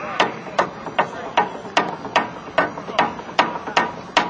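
Steady rhythmic hand clapping, about two and a half sharp claps a second, stopping near the end.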